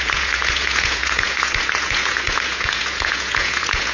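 A crowd applauding, with loud, irregular single hand claps standing out close to the microphone.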